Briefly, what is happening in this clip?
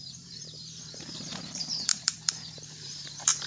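Many small birds chirping in quick, bending calls over a steady low hum.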